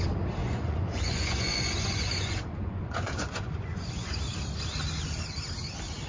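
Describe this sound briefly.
Axial SCX24 micro RC crawler's small electric motor and gears whining as it crawls over rocks, rising and falling with the throttle.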